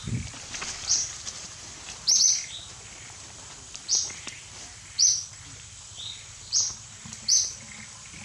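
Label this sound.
bird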